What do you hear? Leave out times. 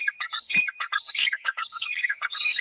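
Grey francolin calling.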